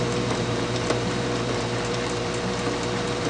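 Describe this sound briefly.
Metal lathe turning at slow speed while a narrow parting blade cuts into the spinning metal disk, parting it off: a steady motor hum with a cutting hiss. Several sharp clicks come through.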